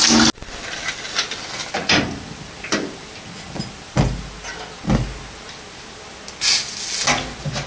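Water running from a kitchen tap cuts off about half a second in. Then come scattered light clicks and knocks of handling at a gas stove as a burner is lit, with two dull thuds in the middle and a short hissing scrape near the end.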